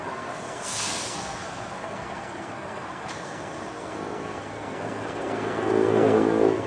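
Diesel locomotive running steadily, with a short sharp hiss of released air about a second in and a fainter hiss a couple of seconds later. Near the end, a low pitched tone swells for about a second and fades.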